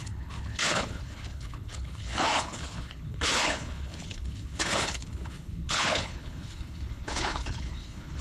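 A small hand tool scraping and scooping gritty concrete mix in and around a bucket, in about seven separate short scrapes one to two seconds apart.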